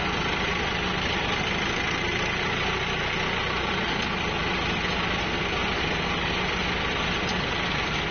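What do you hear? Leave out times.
Farm tractor's diesel engine running steadily at low speed, heard from the driver's seat close to its exhaust stack.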